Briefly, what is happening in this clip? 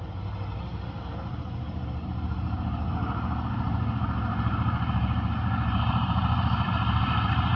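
Three diesel-electric freight locomotives hauling a heavy train up a grade, engines under load.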